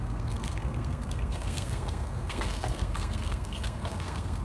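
A small hooked fish splashing at the water's surface as it is reeled in, in irregular bursts, over a steady low rumble.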